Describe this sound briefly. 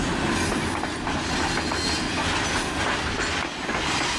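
Loaded grain hopper wagons of a freight train rolling past close by, wheels clacking steadily over the rail joints with some high wheel squeal.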